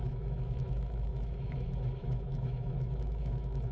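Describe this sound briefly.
Wind rumbling over the microphone of a handlebar-mounted camera on a road bike riding at about 20 mph, with a steady hum and scattered small clicks from the bike and road.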